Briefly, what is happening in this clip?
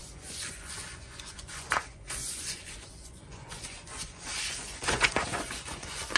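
Paper instruction booklet rustling and sliding as it is unfolded and smoothed flat by hand on a cutting mat, in irregular swishes with a few louder crinkles.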